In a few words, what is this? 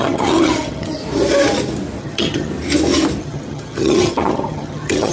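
spoon stirring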